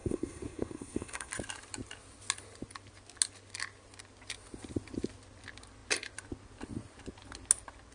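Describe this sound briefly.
Two cats chewing food from plastic bowls: faint, irregular short clicks and crunches of eating.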